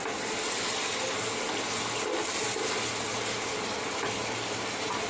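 Dried beef and onion curry sizzling steadily in a hot frying pan while a spatula stirs it, with a few sharp clicks of the spatula against the pan.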